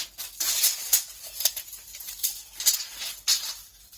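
Steel tape measure being pulled out and laid along a table, its blade giving irregular clicks and rasping rattles.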